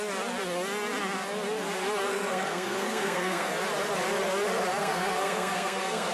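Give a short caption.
A pack of 125cc two-stroke motocross bikes racing past together, many engines revving at once, their pitches wavering up and down as they rise and fall over one another.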